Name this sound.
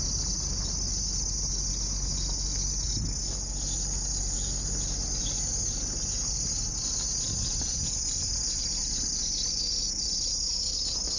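insects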